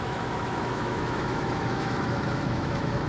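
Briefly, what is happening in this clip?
Hino J08C inline-six diesel engine idling steadily.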